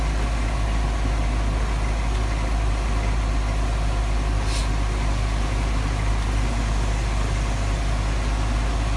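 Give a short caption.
Steady low road rumble and engine hum inside a moving car's cabin on a wet highway, with tyre noise throughout.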